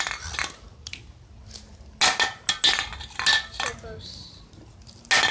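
A metal aerosol spray can clattering onto concrete as it is flipped and falls over. Sharp clanks with a short metallic ring come in three bunches: at the start, through the middle, and near the end.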